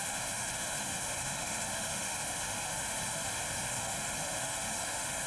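Steady, even background hiss with no speech, unchanging throughout.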